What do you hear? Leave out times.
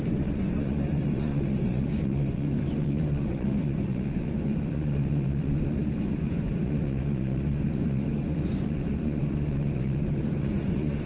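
Steady cabin noise of a Boeing 737-800 taxiing, heard from inside the cabin: its CFM56 engines at low taxi power and the air-conditioning packs make an even drone with a low hum, and a few faint ticks.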